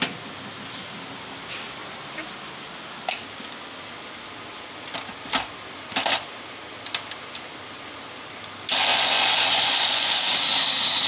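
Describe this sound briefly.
A few clinks and knocks of a steel ladle and lid against a blender jar.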